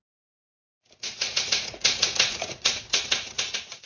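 Silence for about a second, then a manual typewriter typing: rapid key strikes, several a second, running on to the end.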